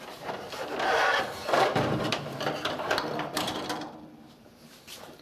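Scraping, sliding and knocking of a plastic grille and header panel being handled and moved on a table top, loudest about a second or two in.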